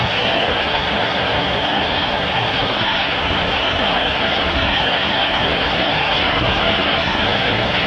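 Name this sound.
ocean waves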